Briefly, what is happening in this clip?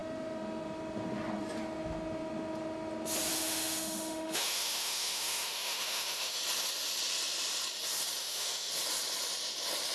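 Plasma cutter cutting through a steel I-beam.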